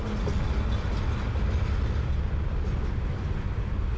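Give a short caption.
CSX double-stack container freight train rolling across the overpass.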